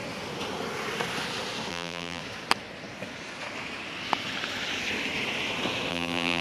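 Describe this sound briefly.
Rain hissing on wet asphalt.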